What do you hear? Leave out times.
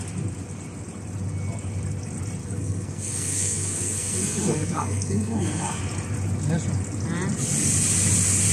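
Automatic chain link fence machine running, forming and weaving wire spirals into the mesh: a steady mechanical hum with repeated hissing surges.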